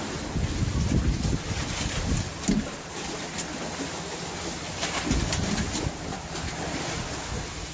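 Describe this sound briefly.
Wind and sea noise on the open deck of a fishing boat, with a steady low engine hum under it and a few knocks from handling on deck.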